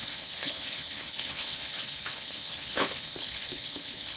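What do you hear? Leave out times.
Cooked rice frying in a hot pan of beef and sauce.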